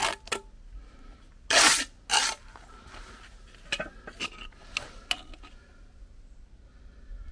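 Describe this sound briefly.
Steel brick trowel scraping and spreading mortar on top of concrete blocks, with two longer scrapes and several shorter ones, and sharp knocks and taps of the trowel against the blocks.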